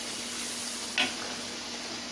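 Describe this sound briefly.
Carnitas (pork pieces) frying in lard in an aluminium pot with a blended milk and spice mixture just stirred in, giving a steady sizzle.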